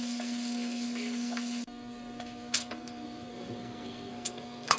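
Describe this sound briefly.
Rag rubbing gel stain into an oak tabletop.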